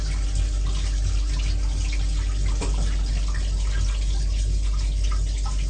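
Stainless-steel train vacuum toilet partway through a flush, its rinse water running and swirling steadily round the bowl over a low hum. One sharp click comes about three seconds in.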